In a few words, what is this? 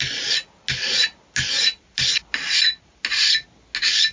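belt sander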